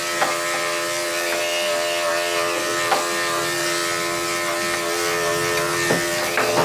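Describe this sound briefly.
Corded electric dog clippers running with a steady buzzing hum as they shave through a heavily matted coat.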